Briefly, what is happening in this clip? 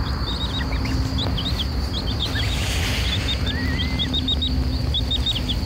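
Napping goslings and chicks giving faint, scattered peeps: many short falling chirps, with now and then a longer rising call.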